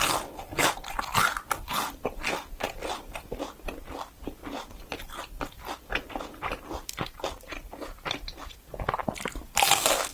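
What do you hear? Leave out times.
A person eating dessert close to the microphone: bites and chewing.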